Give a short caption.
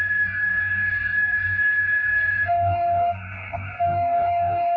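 A steady whistle-like carrier tone from a Xiegu X6100 HF transceiver's speaker in LSB, over receiver hiss, with no antenna connected.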